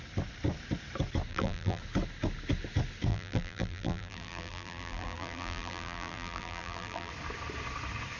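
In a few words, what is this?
mortar and pestle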